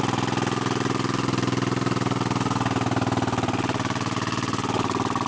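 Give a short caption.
Royal Enfield Classic 500's single-cylinder engine running steadily while the bike rides along, with wind noise.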